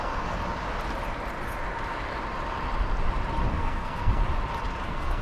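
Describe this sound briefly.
City traffic noise heard from a fixed-gear bicycle riding through the streets, a steady low rumble under it.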